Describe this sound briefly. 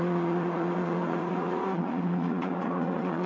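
Mazda race car's engine heard from inside the stripped cockpit at racing speed.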